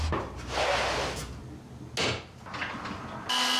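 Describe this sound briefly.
Wood being worked by hand: stretches of scraping and rubbing, broken by sharp knocks and clicks.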